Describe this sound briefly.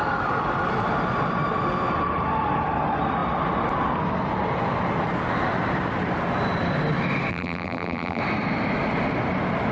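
Loud, steady din inside a large echoing hall: crowd chatter mixed with the rumble of a steel roller coaster train running on its track.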